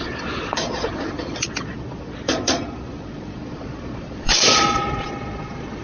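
A single shot from a Chiappa Little Badger .22 LR single-shot rifle, about four and a half seconds in, followed by a brief ringing tone. A few faint clicks come before it.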